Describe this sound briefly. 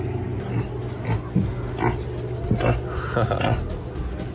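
Potbellied pigs grunting.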